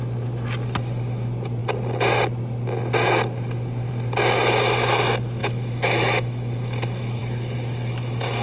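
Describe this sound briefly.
Sony ICF-P36 portable radio with a bad volume wheel being turned: over a steady low hum, bursts of crackly static cut in and out five or so times. The crackle is the sign of the faulty volume control making intermittent contact.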